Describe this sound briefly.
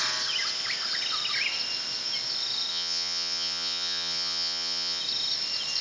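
Tropical rainforest ambience.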